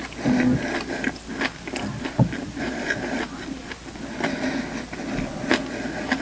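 A person biting into and chewing a fish taco filled with fried sculpin, close to the microphone, with irregular crunches and wet mouth sounds.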